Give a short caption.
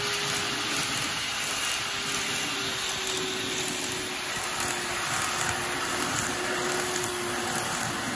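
583 series model train running along its track.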